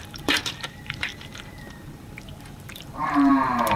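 Sharp clinks of a metal spoon against a metal serving tray and ceramic plate as dumplings are dished out, three in the first second or so. Near the end comes a drawn-out call that falls in pitch.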